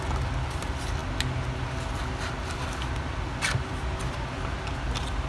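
A thin opening pick prying at the edge of a Samsung Galaxy A2 Core's back cover, making scattered light clicks and ticks, the sharpest near the end.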